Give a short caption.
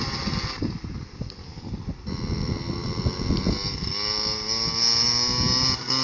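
Small engine of a Go-Ped Go Quad mini kart revving up and down as it drives past, its pitch rising and falling, loudest on three passes.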